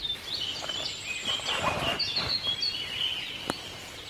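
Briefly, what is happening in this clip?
Forest dawn chorus.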